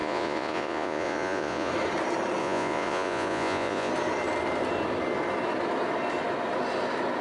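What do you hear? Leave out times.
RC tipper truck's tipping mechanism running with a steady mechanical whine as the bed tips up and the load of sand slides out.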